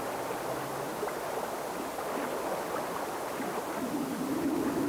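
Steady rush of flowing river water, even and unbroken; a faint low drone comes in about four seconds in.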